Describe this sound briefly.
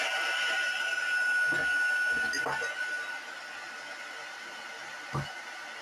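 Handheld electric heat gun blowing hot air, a steady rush with a steady high whine from its fan motor.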